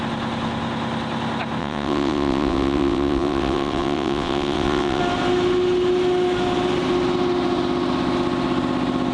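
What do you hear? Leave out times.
Heavy Oshkosh HET wrecker's diesel engine running steadily as the truck works up a slick snowy hill.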